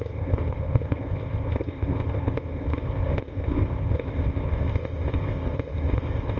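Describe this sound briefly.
Steady low rumble of wind and road vibration picked up by a camera mounted on a moving bicycle's seat post.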